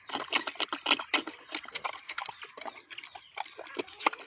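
A sow eating from a wooden feed trough: quick, irregular chewing smacks and snout knocks, several a second.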